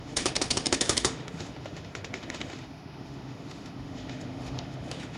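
Keys of an Ensoho budget wireless membrane (non-mechanical) keyboard being pressed by hand: a fast flurry of about a dozen clicks near the start, then a few scattered key presses.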